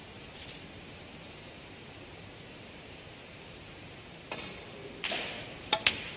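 Steady hush of a quiet snooker arena, then near the end a short rustle and a single sharp click of a snooker cue tip striking the cue ball.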